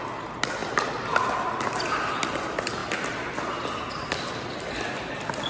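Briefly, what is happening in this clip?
Pickleball paddles hitting a hard plastic pickleball during a rally: sharp, irregularly spaced pops that echo in a large indoor hall.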